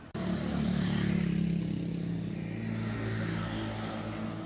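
Road traffic passing close by: a motor vehicle's engine hum, loudest about half a second in and slowly fading as it goes away.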